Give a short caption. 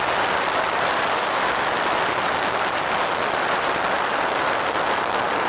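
Onboard audio of an electric FPV Raptor RC plane in cruising flight.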